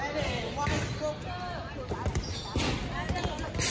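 Dodgeballs hitting the court and players in a series of sharp impacts: one about a second in, a quick cluster between two and three seconds, and a louder one near the end, over the shouts and chatter of young players.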